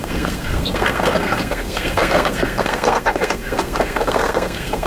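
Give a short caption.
Scattered small clicks, taps and scrapes of hand work as the bolts of a motorcycle's batwing fairing are fitted, with no steady rhythm.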